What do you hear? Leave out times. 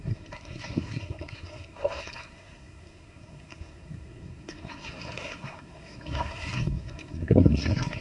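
Bare feet wading through shallow muddy water.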